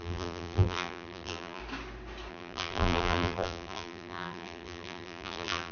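A refrigerator door shutting with one loud thump about three seconds in, after a lighter knock near the start.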